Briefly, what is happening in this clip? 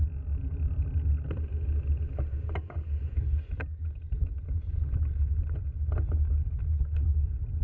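Bicycle-mounted action camera picking up a steady, loud low rumble of wind and road vibration while riding. Frequent short clicks and rattles come through as the bike runs over bumps in the path.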